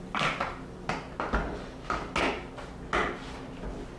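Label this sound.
blender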